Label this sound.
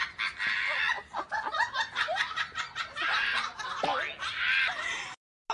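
laughter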